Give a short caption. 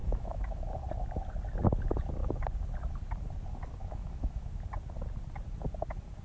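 River current heard underwater through a submerged camera: a steady low rumble with many small, irregular clicks and ticks.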